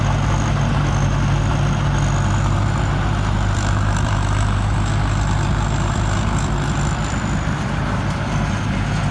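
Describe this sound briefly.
Sit Charoen rice combine harvester running steadily as it cuts and threshes standing rice: a continuous engine drone with a thin high whine that drifts up and down in pitch.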